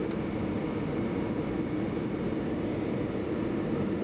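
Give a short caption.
Cabin noise of an Airbus A320-232 on final approach, heard beside the wing: its IAE V2500 turbofan running with the rush of air past the fuselage. It is a loud, steady rumble with a faint steady whine on top.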